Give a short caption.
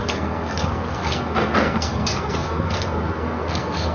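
A series of light clicks and knocks, like objects being handled, over a steady low hum.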